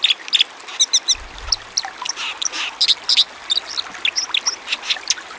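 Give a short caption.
White-throated dipper singing: a long, continuous run of quick, high notes over a faint, steady rush of river water.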